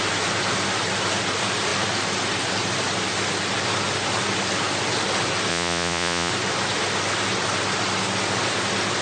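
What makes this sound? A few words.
spa bath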